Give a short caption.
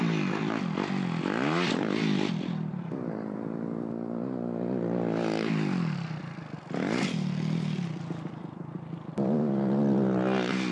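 Motocross dirt bike engine revving in repeated surges, its pitch climbing and falling as the rider hits the jump and goes airborne. There are several sharp revs.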